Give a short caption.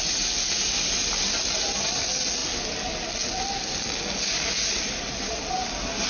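Whole fish sizzling on an electric grill pan, a steady high hiss of cooking.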